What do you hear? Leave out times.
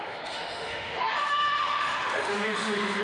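Basketball game sound in a gymnasium: a ball dribbling on the hardwood court while players and spectators call out, the voices echoing in the hall.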